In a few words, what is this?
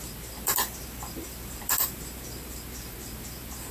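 clicks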